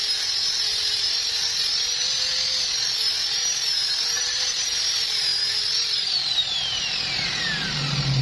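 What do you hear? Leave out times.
Angle grinder switched on and running free, its motor whining at a high pitch that wavers slightly.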